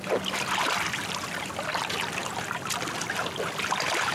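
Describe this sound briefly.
Thick wet mudflat mud squelching, with irregular sharp wet pops, smacks and sucking sounds as a mud-covered body pushes and drags through it.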